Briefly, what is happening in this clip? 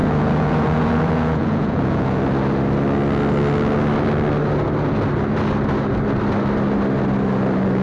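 Motorcycle engine running at a steady cruise.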